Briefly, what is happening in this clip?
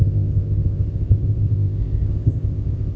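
A steady low engine drone, with faint voices in the background.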